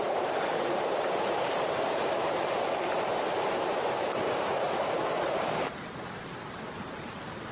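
Steady rush of falling water, a waterfall and its stream. About five and a half seconds in it drops abruptly to a quieter, thinner rush.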